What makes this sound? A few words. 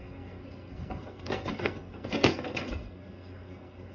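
paper bag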